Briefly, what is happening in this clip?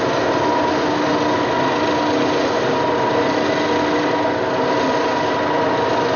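Monarch 10EE metal lathe running with a steady whine while a knurling tool presses into the rim of a spinning cast aluminium knob.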